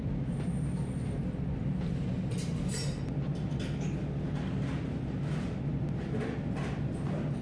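Steady low hum of room noise with scattered clicks and light knocks from a soup bowl and chopsticks being handled on the counter, with one sharper knock near the end.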